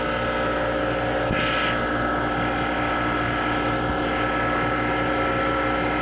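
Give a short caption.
Car engine idling with the air-conditioning system running during a refrigerant charge: a steady mechanical hum with several held tones that waver slightly.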